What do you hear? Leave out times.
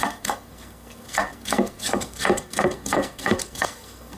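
Chef's knife slicing cucumber into thin strips on a thick wooden chopping board.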